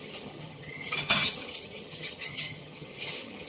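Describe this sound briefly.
Dishes and cutlery clinking and knocking together while being washed at a kitchen sink: a string of short clinks.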